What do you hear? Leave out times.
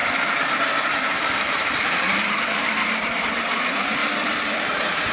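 A 1:10-scale radio-controlled T-34/85 model tank driving, its drive and tracks running with a steady mechanical noise and fine rapid clicking.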